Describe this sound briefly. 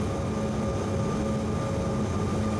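Inside the cabin of a Bombardier CRJ-700 taxiing: its rear-mounted General Electric CF34 jet engines give a steady whine over a rumble.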